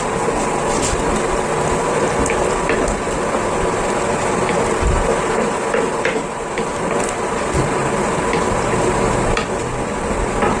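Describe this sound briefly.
Wooden spatula stirring a thick cream sauce with chunks of chicken in a nonstick frying pan, with scattered light clicks and scrapes against the pan, over a steady simmering hiss.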